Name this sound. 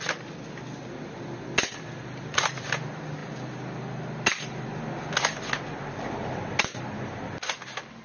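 gunshot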